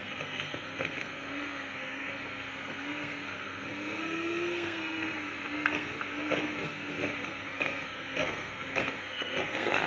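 Electric hand mixer running, its beaters churning crumbly biscuit dough of butter, sugar and flour in a bowl; the motor's hum rises a little in pitch about four seconds in. From about eight seconds on the beaters knock repeatedly against the bowl.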